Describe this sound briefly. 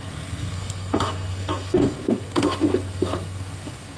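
A spoon stirring and scraping cooked prawns into a thick masala in a non-stick pan, in irregular strokes, over a low sizzle from the pan.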